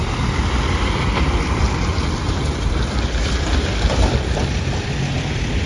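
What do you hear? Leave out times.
Outdoor street noise: wind rumbling on the microphone over traffic.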